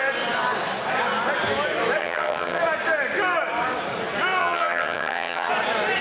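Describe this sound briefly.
Several people shouting and calling out at once, a continuous overlapping babble of raised voices from spectators and coaches cheering on a wrestler.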